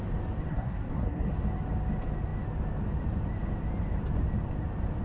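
Inside the cab of a Volvo FH 460 truck cruising steadily at about 82 km/h: an even low rumble of engine and tyres, with road and wind noise.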